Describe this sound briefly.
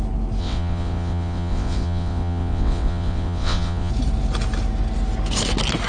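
A steady low hum.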